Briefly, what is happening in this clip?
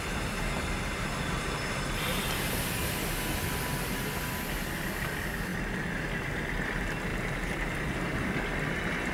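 Passenger coaches of a long-distance train rolling slowly past as the train brakes to a stop.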